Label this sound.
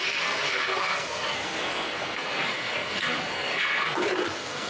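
traffic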